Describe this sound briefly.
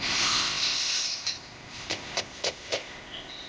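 Coffee beans being stirred and scraped with a spatula in a dry wok during roasting.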